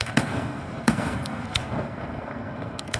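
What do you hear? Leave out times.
Aerial fireworks shells bursting one after another in a display.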